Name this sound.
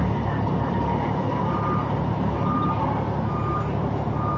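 reversing alarm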